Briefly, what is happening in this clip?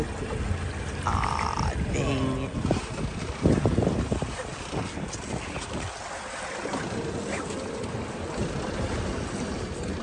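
Wind buffeting the microphone over the low, steady running of a fishing boat's outboard motor at trolling speed, with faint voices now and then.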